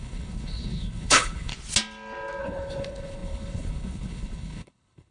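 Sig Sauer ASP20 .22 gas-piston break-barrel air rifle fires once with a sharp report a little over half a second in. About two-thirds of a second later the pellet strikes a steel target at 100 yards, which clangs and rings with several tones fading over about a second.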